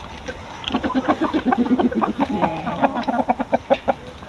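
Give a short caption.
A flock of chickens clucking: a steady stream of short clucks.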